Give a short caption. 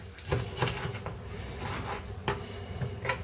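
Boker PSK fixed-blade knife cutting up a raw chicken on a plastic cutting board: scattered light knocks and clicks as the blade and the pieces meet the board, with soft handling of the meat between them.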